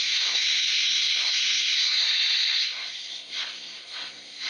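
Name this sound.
model locomotive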